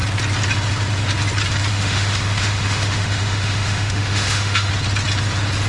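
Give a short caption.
International 1256 tractor's turbocharged six-cylinder diesel engine running steadily under load as it pulls a disc harrow, with the disc gangs rattling and clattering through dry soil.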